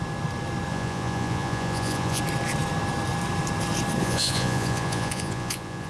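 Fingers handling and turning a small 3D-printed plastic cube: a few light clicks and rubs, with one brief scratchy rustle near the middle. Under them runs a steady background hum with a faint high whine.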